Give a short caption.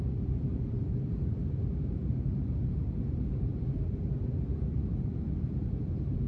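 Airbus A321neo cabin noise during descent on approach, heard from a window seat behind the wing: the steady low rumble of the turbofan engines and airflow, with a steady hum.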